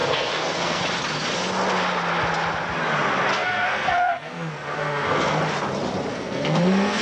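Two rally cars driven hard through a loose-surface corner, one after the other, engines at high revs and tyres scrabbling over dust and grit. The engine note of the second car dips and then climbs again near the end.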